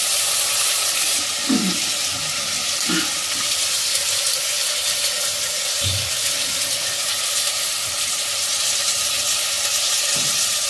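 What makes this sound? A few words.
frying meat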